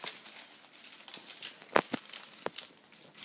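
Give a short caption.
Newspaper rustling and crinkling as it is folded and handled into a paper hat, with many sharp crackles.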